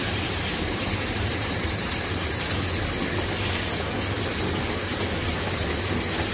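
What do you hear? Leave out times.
Tap water running steadily into a stainless steel sink, the stream splashing over napa cabbage leaves, with a low steady hum underneath.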